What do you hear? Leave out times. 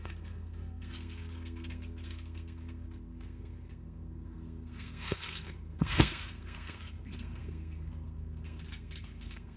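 Trampoline mat thudding under a person's landings.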